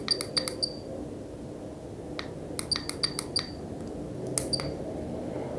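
Sequre SI012 soldering iron's buzzer beeping quickly, with a click at each press of its menu button as the working temperature setting is stepped. There are quick runs of short high beeps, about four a second: one stops about a second in, another comes around three seconds in, and a few more near the end.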